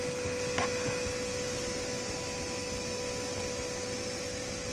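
A steady hum, one even tone with a fainter higher one above it, over a soft hiss, with a faint tick a little under a second in.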